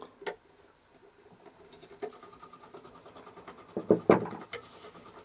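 Pliers clicking and knocking against the metal speed-regulator lever of a clockwork gramophone motor as the lever is bent back slightly, with a louder clatter about four seconds in. A faint, fast, even rattle runs underneath from about halfway.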